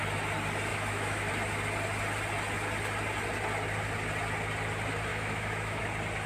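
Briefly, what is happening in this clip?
RAJ multicrop thresher (hopper model), driven by a tractor, running while threshing soybean.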